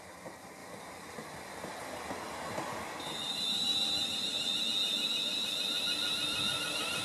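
Class 350 Desiro electric multiple unit running through the station at speed. Its rumble of wheels on rail grows louder as it approaches, and from about three seconds in, as it passes close, a steady high whine joins it.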